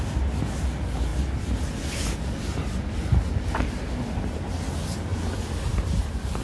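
Outdoor walking ambience: a low rumble of wind and handling on the microphone, with faint scuffing and rubbing and a few small clicks.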